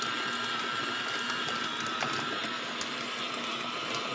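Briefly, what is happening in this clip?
Electric stand mixer running steadily, its motor giving a constant whine and hum as the attachment kneads bread dough in a steel bowl, with faint scattered ticks.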